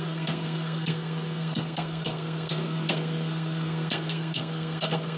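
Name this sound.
clicks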